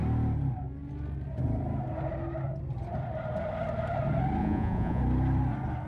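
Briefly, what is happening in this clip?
Drift car driven hard: engine running at high revs with tyres skidding and squealing through sustained drifts, the sound dipping briefly a few times.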